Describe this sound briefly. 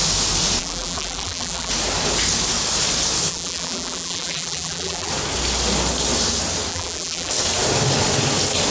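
Water hissing and splashing during a hand car wash.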